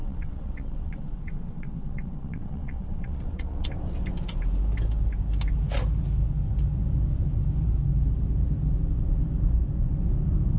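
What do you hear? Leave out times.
Car driving on suburban roads, heard from inside the cabin.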